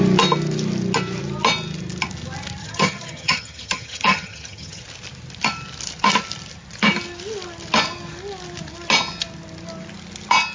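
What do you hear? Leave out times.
Metal spoon clinking against a stainless-steel bowl and dishes.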